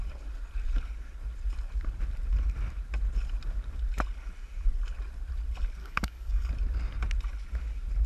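Kayak paddles stroking and splashing in river water, with a sharp knock every second or two, over a steady low rumble of wind on the microphone.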